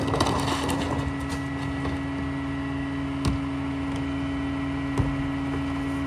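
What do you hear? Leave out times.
Rear-loader garbage truck running at a steady hum with its hydraulics engaged, with four bouts of crunching and cracking as refuse is tipped into the hopper and compacted.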